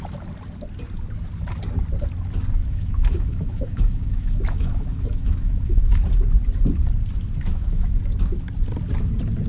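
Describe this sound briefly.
A bass boat sitting on the water: a steady low rumble, with water lapping against the hull and scattered small knocks and splashes.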